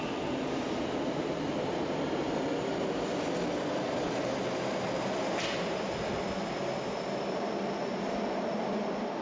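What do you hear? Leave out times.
Kobe Municipal Subway 1000 series electric train pulling out of an underground station.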